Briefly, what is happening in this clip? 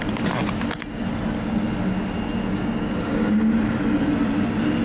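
Low steady hum of street traffic.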